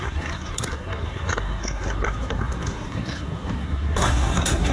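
Cats crunching dry kibble close by: irregular, crisp crunching bites and chewing. Near the end a louder, steady low rumble comes up underneath.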